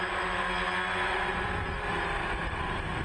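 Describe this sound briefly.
DJI Phantom quadcopter's four electric motors and propellers whining steadily, the whole set of tones wavering in pitch now and then as the drone manoeuvres. It is heard up close through a GoPro riding on the drone in its hard case.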